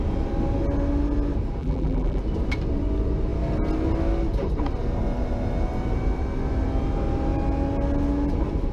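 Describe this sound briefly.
BMW S50B30 3.0-litre straight-six in an E36 Compact, at full throttle, heard from inside the cabin. The engine note climbs and drops back several times as it is shifted up through the five-speed H-pattern gearbox.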